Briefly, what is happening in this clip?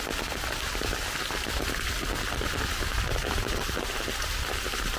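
Steady rain, with dense close raindrop hits pattering on an umbrella overhead.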